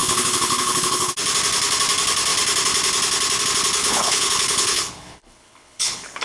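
Hydraulic tube bender's pump running with a rapid, even chatter of about ten pulses a second while it bends a steel tie-rod tube. The pump stops a little after halfway, leaving a few faint clicks.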